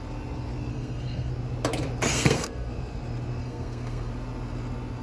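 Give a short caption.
Outdoor air-conditioner condensing unit running with a steady low hum, fairly quiet for its kind. A few brief, louder rushing noises break in.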